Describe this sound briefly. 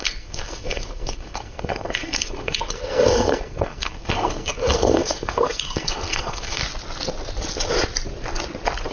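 Close-miked eating: biting into and chewing a pan-fried meat-filled pie (xianbing), a steady run of small crunches, clicks and wet mouth sounds.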